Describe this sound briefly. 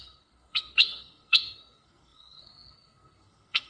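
Caged decoy bulbul (nok dok taeng) calling: a run of short sharp chirps and upward-slurred whistled notes.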